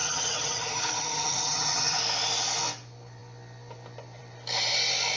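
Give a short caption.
Secura two-stage electric knife sharpener running, with a steel kitchen knife blade drawn through its grinding slot: a loud, steady grinding rasp over the motor's steady hum as the edge is ground.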